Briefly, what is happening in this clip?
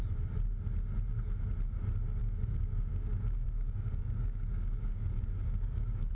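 Steady cockpit noise inside a Cessna Citation X business jet on final approach to landing: a deep, even rumble of engine and airflow, with a fainter steady hum higher up.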